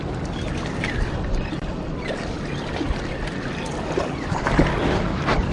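Steady wash of sea water around the jetty rocks, with wind noise and a few faint clicks.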